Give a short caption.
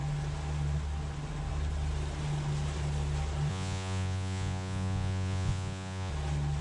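Sailing catamaran's engine running under way while motoring into a head swell.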